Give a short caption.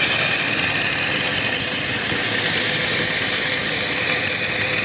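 Backhoe loader's diesel engine running steadily.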